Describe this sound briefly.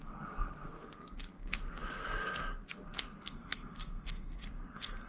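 Small metallic clicks and scrapes from a hobby knife being handled, its metal collet twisted to change to a thin blade.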